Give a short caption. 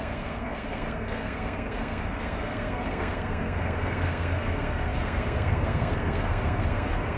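Gravity-feed spray gun spraying 2K primer in short trigger pulls: quick bursts of compressed-air hiss, about half a dozen at a time in four runs, with pauses between. A steady low rumble sits underneath.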